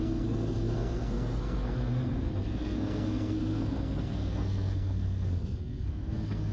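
Two-stroke Lambretta racing scooter engine running steadily at racing speed, heard from an onboard camera, with wind rushing over the microphone and other scooters' engines mixed in.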